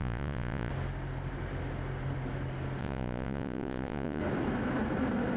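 Tatra T3 tram running, heard from inside the passenger compartment: a steady low hum and rumble that grows louder from about halfway through.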